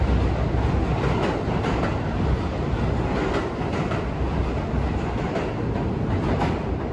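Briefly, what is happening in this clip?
New York City subway train running on the rails, with the clickety-clack of the wheels over rail joints over a steady rumble.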